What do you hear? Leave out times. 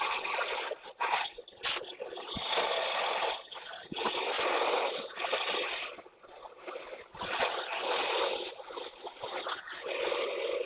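A 3/8-inch two-flute end mill cutting a keyway into a tractor flywheel hub on a Bridgeport milling machine: a raspy hiss of cutting that comes and goes.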